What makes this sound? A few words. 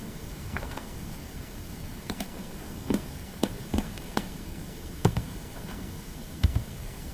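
computer keyboard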